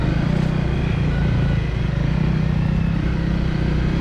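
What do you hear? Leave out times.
Honda CRF250L's single-cylinder four-stroke engine running at low revs as the dual-sport bike rides slowly along a dirt trail.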